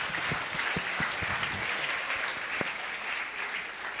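Congregation applauding, many hands clapping steadily and easing off slightly toward the end.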